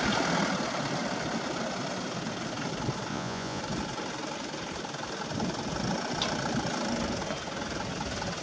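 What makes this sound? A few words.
dump truck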